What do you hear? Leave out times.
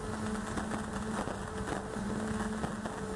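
EHang Ghostdrone 2 quadcopter's electric motors and propellers running steadily as it lifts off and climbs: a loud, even buzzing hum, heard from the drone's own onboard camera, with small shifts in pitch.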